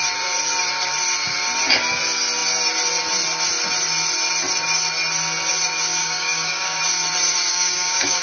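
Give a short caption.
An electric drill with a small grinding bit runs against a titanium bicycle frame's weld with a steady whine, smoothing the rough TIG weld.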